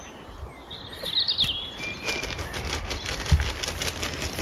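Outdoor ambience with wild bird calls: a quick run of high chirps about a second in and a couple of single high notes later, over low rumbling noise, with one dull thump about three and a half seconds in.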